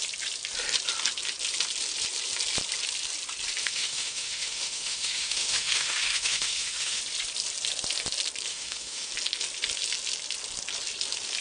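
Water spraying from a garden hose onto a horse's wet coat and running off onto muddy ground: a steady hiss sprinkled with small splashes.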